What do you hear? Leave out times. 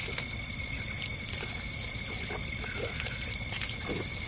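Steady high-pitched night chorus of calling animals.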